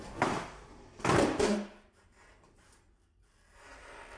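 Skateboard tail snapping down on a concrete floor for the pop about half a second in, then a louder clatter of the board and wheels landing and scraping on the concrete about a second later.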